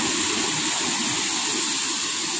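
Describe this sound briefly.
Sea surf breaking and washing up a sandy beach.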